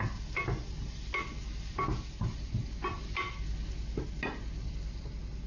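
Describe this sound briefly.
Chopped tomatoes and onions sizzling in hot olive oil in a stainless steel pan.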